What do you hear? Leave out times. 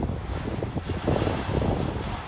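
Jet engines of a Boeing 787 airliner on low final approach: a broad rumble and hiss that grows louder as the plane nears.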